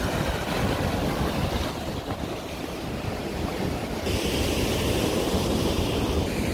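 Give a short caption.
Sea waves breaking and washing over a rocky, pebbly shore in a continuous rush, with wind on the microphone.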